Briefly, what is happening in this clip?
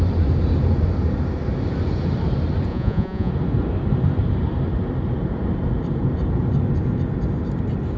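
Steady low road and engine rumble of a car driving at speed, heard from inside the cabin.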